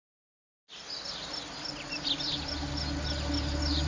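Silence for about a second, then an evening insect chorus fades in: a steady high drone with crickets chirping over it again and again. A low hum builds underneath from about halfway in.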